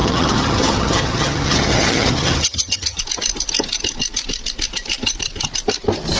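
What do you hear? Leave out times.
Metal clinks and knocks as a Honda roller mower's steel rear roller and its cast side bracket are handled and fitted together.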